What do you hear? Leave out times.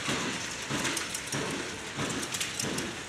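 Old black diesel engine running at slow speed, belt-driving a flour mill.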